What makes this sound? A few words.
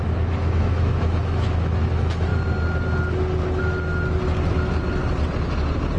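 construction machinery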